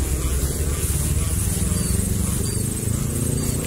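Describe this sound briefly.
Insects in the marsh grass chirping in a steady, high-pitched pulsing trill, over a low rumble.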